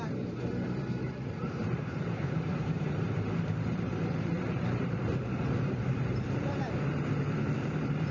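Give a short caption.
Bus engine running at highway speed with road noise, heard from a moving bus at night.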